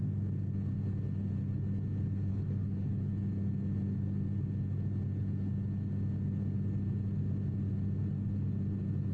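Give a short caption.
Cabin noise of an ATR 42-600 turboprop in flight, heard beside the propeller: a loud, steady low propeller drone with a faint steady high whine over it.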